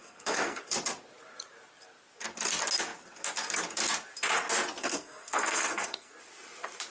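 A run of sharp clattering clicks and knocks from a glass-fronted reptile enclosure and its fittings being handled, coming in quick clusters.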